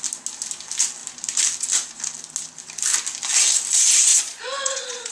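Paper gift bag and tissue paper rustling and crinkling as hands dig through them, loudest about three and a half seconds in.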